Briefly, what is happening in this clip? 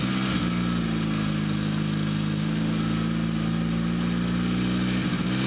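Engine of an off-road dune vehicle driving over sand, running under load, with its pitch rising and falling as it revs up and eases off several times.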